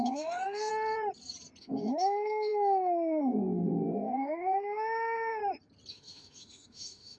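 Domestic cat caterwauling: two long yowls, each sagging in pitch and then rising again, the second longer and ending about five and a half seconds in. Short high chirps run behind them and go on alone for the last few seconds.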